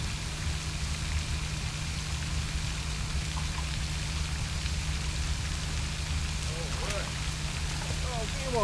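Pond fountain's spray falling back onto the water: a steady splashing hiss like light rain.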